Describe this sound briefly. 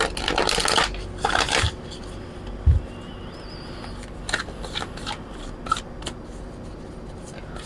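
A deck of oracle cards being riffle-shuffled.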